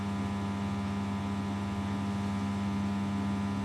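Steady electrical mains hum: a constant low drone with a row of evenly spaced overtones, unchanging throughout.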